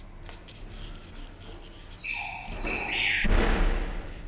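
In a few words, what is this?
thump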